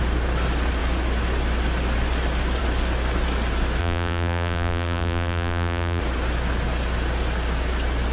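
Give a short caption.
Steady rain falling on trees and the ground during a thunderstorm, an even hiss that eases slightly over the stretch, with a steady low rumble underneath.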